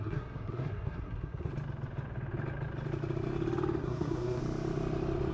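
Yamaha 125ZR's two-stroke single-cylinder engine running as the bike moves off and rides past, growing steadily louder over the last few seconds.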